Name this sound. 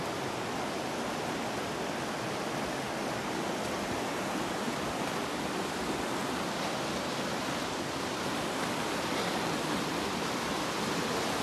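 waterfall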